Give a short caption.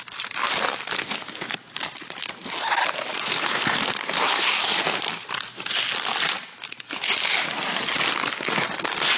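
Gift wrapping paper being crumpled and torn off a present wrapped in many layers, in a quick run of crinkling rustles and rips one after another.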